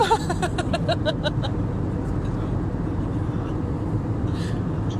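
Steady low rumble of airliner cabin noise from the engines and air system. A person's voice breaks in briefly during the first second and a half.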